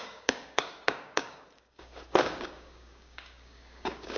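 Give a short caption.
Runs of sharp clicks and taps from hand tools picking and cutting old stitches out of a worn cowboy boot's leather sole, with softer scraping between.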